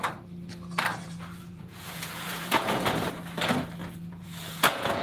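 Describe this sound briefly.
Metal roofing tin being lifted and laid across a wooden frame: irregular clatters, knocks and scrapes as the sheets bang and slide on the boards.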